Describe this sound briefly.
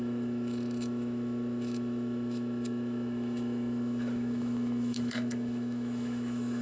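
Scissors snipping through sweatshirt knit in short, irregular cuts, trimming back one layer of seam allowance.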